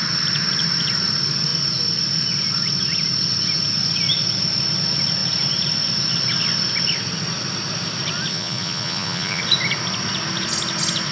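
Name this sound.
insect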